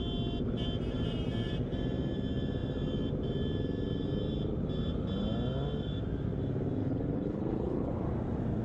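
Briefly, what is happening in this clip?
Several motorcycle engines running and revving as the bikes ride slowly past, their pitch rising and falling over a continuous low rumble.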